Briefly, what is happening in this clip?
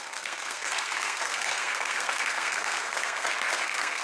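Audience applauding.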